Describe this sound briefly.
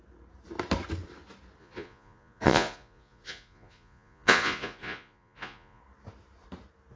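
Irregular knocks, clicks and clattering at uneven intervals, with a faint steady hum underneath.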